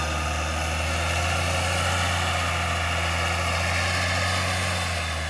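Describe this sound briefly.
Farm tractor's diesel engine running under load as it pulls a duck-foot cultivator through the soil.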